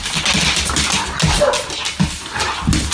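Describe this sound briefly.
Two puppies play-fighting.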